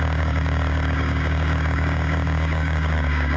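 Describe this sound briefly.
Quarter midget race car's single-cylinder engine running flat out, heard from on board.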